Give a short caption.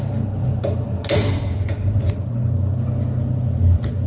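Irregular small metal clicks and ticks from a Lishi VA2T pick being worked in a car lock's wafers, over a low steady hum.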